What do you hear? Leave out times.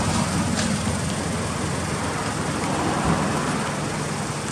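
Steady background road-traffic noise with a low hum, and a few short knocks and clicks.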